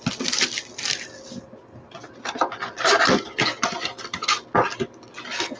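Hands opening a Panini Contenders trading-card blaster box: irregular crinkling of the plastic wrapper and scraping and tearing of the cardboard packaging, with sharper crackles about three seconds in and again near five seconds.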